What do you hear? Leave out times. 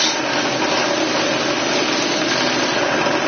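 A 180-grit abrasive sanding mop spinning at speed on its motor, its threads sanding the rough edge of a cedar board held against it. The sound is a steady whirring hum.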